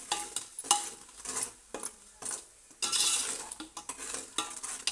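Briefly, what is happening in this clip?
Steel ladle scraping and clinking against the sides and bottom of a metal pot as a thick onion-tomato masala paste is stirred while it fries. The strokes come irregularly.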